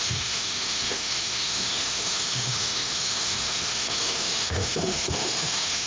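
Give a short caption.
New York strip steak sizzling in hot oil in a frying pan: a steady hiss.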